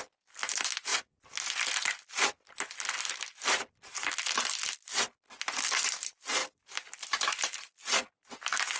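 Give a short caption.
Purple sprinkle slime being squeezed and kneaded in both fists.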